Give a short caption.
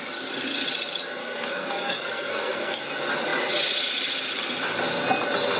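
Hand-held turning chisel scraping across a spinning wooden disc on a belt-driven lathe: a coarse rasping hiss in two cuts.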